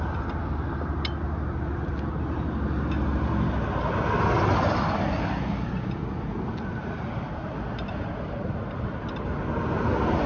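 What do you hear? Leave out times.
Cargo van driving on the highway: a steady rumble of engine and tyres on the road.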